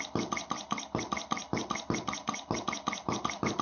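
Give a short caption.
Brass model of Carl Benz's 1885 single-cylinder engine running with a fast, even stream of sharp firing clicks.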